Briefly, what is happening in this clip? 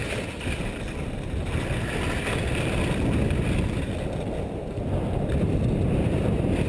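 Rush of wind over the microphone and skis sliding on snow during a fast ski descent down a couloir.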